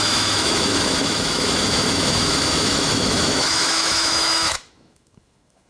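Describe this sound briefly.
Makita cordless drill with a 10 mm bit, boring a hole through model-railway trackbed and baseboard. It runs in a few short bursts, each winding down as the trigger is released.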